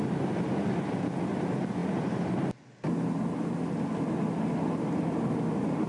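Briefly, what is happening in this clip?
Car engine and road noise heard from inside the cabin, a steady drone with a constant low hum.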